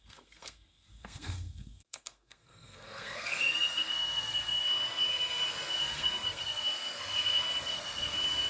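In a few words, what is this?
vacuum cleaner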